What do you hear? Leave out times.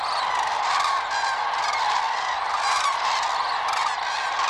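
Large flock of common (Eurasian) cranes calling in flight: a dense, unbroken chorus of many trumpeting calls overlapping at once as the flocks leave their night roost for the fields.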